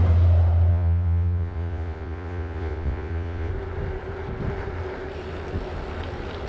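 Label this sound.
bus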